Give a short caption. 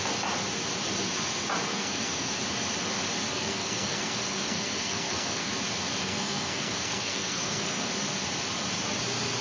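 Commercial kitchen background noise.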